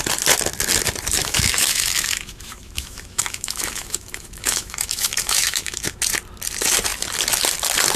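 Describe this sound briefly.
Foil wrapper of a Panini Prizm football card pack being torn open and crinkled in the hands, in bursts of crackling.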